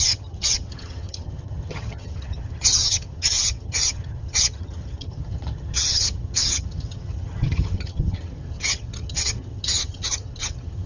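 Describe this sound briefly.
Aerosol spray paint can sprayed in many short hissing bursts.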